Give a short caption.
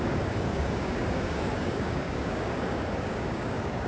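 Steady wash of ocean surf on a rock platform, with wind buffeting the microphone as a low, uneven rumble.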